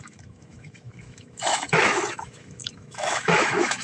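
Seawater splashing and running as collapsible net traps are worked over the side of a small boat: two loud splashes, one about two seconds in and one near the end, with dripping between them.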